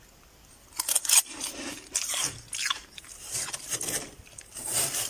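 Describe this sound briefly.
Someone biting into and chewing fluffy freezer frost, giving crisp crunches in several bursts with pauses between them.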